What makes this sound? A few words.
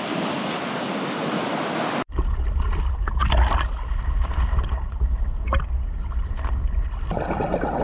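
scuba regulator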